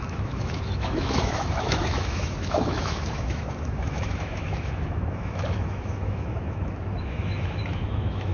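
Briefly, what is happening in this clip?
Steady wind noise on the microphone, with water splashing around a person's legs as he wades through shallow river water.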